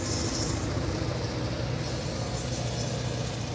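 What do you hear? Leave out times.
EMD diesel road-switcher locomotives, a GP38-2W and a GP9RM with a yard slug, moving past with their engines running in a steady low drone over the rumble of wheels on rail.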